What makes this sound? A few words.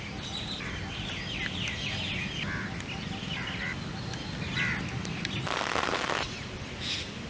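birds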